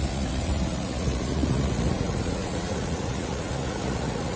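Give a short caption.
Sea surf breaking and washing up the sand, a steady rushing noise.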